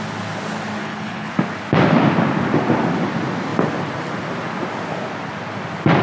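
Aerial fireworks shells bursting: a loud boom with an echoing tail about one and a half seconds in, a sharper single crack about three and a half seconds in, and two booms in quick succession near the end.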